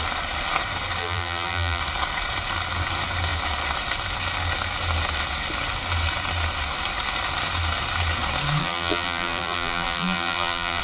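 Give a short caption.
Food frying in hot oil in a wok over a wood fire, a steady sizzle, stirred now and then with a metal spatula.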